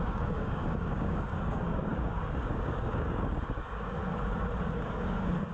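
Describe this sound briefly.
Wind rushing over a bike-mounted camera's microphone on a road bike riding at about 30 to 35 mph. It is a loud, steady rush with a low hum that fades in and out several times.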